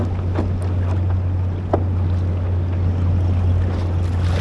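Wind buffeting the microphone and choppy sea slapping against a fishing kayak, over a steady low hum. There is a sharp knock about one and a half seconds in and another near the end.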